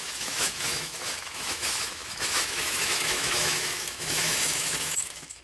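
Several hundred plastic Lego pieces pouring out of a zip-lock bag onto a wooden tabletop in a continuous clatter. Near the end the clatter stops, leaving a few scattered clicks as the pieces are spread by hand.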